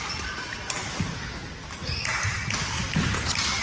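Badminton doubles play in a hall: several sharp clicks of rackets striking a shuttlecock, more of them in the second half, over thuds of players' shoes on the court.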